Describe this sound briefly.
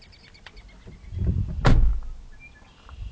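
Three sharp knocks or bumps.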